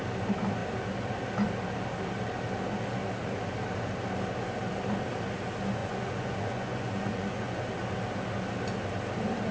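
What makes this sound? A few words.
cookware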